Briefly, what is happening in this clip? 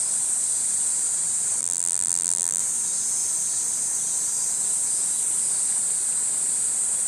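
Cicadas shrilling in a steady, high-pitched chorus.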